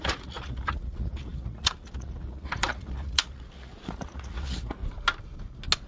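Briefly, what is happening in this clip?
Aluminium floor panels and side rails of an inflatable dinghy clicking and knocking as they are fitted together, over a steady low rumble.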